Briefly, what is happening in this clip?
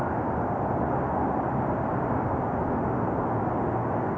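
Highway traffic buzzing along: a steady, continuous drone of many cars passing together.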